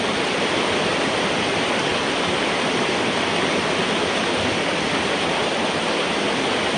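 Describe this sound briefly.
Floodwater rushing steadily through a metal culvert pipe, pouring through and over a partly cleared beaver dam of sticks and mud, heard from inside the pipe.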